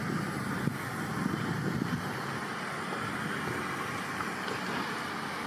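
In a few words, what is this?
outdoor ambience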